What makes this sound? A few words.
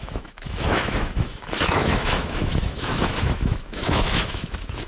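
footsteps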